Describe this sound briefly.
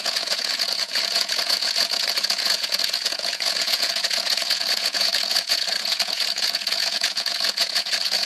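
Two small vibrating motors buzzing steadily.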